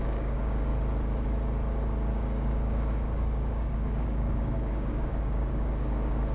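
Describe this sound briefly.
Kawasaki KLR650's single-cylinder four-stroke engine running steadily under way, its note shifting a couple of times as the throttle changes.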